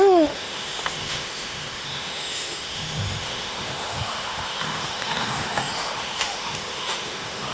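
A single short animal call just after the start, a pitched cry that rises slightly and then falls, lasting under half a second. It is followed by faint outdoor background with a few soft clicks and faint high chirps.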